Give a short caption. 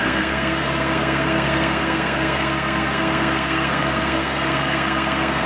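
The engine and hydraulics of a K40 short-mast micropile drill rig's power unit running steadily while the drill head is raised and lowered on the mast.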